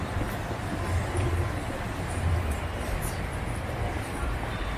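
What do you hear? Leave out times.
City street ambience: indistinct voices of passers-by and traffic over a heavy, uneven low rumble.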